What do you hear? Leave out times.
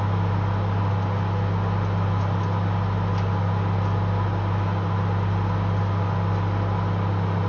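Microwave oven running mid-cycle: a steady, even low hum with a fainter higher whine over it, and a couple of faint ticks.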